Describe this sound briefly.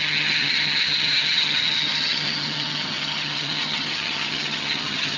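Model freight train running along layout track, its wheels and motor giving a steady rolling rumble.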